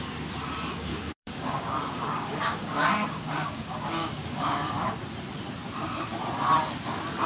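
Farmyard poultry calling repeatedly, short honking calls about once a second, over steady background noise. The sound cuts out completely for a moment about one and a half seconds in.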